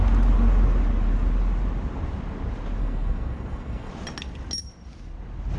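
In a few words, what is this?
vehicle engine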